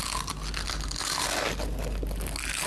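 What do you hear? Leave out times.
Close-miked crunching and chewing of crisp seaweed teriyaki flavoured chips.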